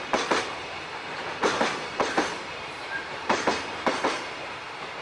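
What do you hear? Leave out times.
Freight train wagons rolling past.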